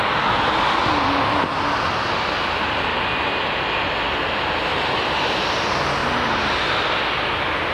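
Boeing 787-8 Dreamliner's Rolls-Royce Trent 1000 turbofans running with a steady jet roar and hiss as the airliner rolls slowly along the runway.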